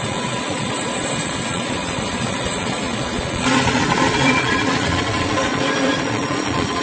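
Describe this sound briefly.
Horizontal metal-cutting band saw running, its blade cutting through stainless steel stock with a steady grinding hiss and a faint whine.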